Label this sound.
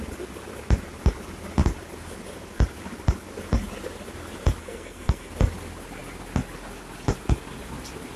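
clicks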